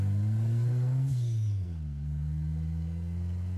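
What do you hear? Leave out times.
Turbocharged VW Voyage's four-cylinder engine heard from inside the cabin, accelerating hard.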